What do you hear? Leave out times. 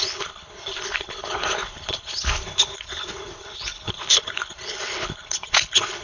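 Footsteps crunching through dry grass and brush, with scattered sharp snaps.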